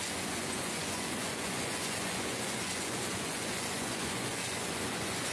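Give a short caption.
Automatic wire mesh welding machine running: a loud, steady mechanical din from its wire feed and welding heads.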